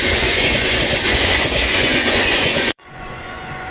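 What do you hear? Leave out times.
Indian Railways express passenger coaches rushing past close by at speed: a steady loud rumble and rush of steel wheels on rail, with fast clickety-clack over the rail joints.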